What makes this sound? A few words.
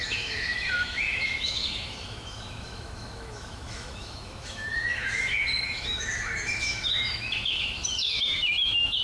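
songbird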